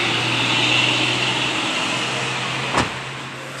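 A steady low mechanical hum with a hiss over it, and a single sharp click about three seconds in.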